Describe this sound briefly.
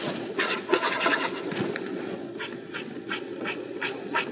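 Pencil sketching on paper: a quick cluster of scratchy strokes.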